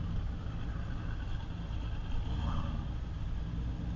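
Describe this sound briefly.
A drag car doing a burnout.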